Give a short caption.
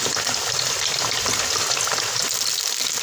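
Potato rounds deep-frying in hot oil in a pan: a steady crackling sizzle of many fine pops.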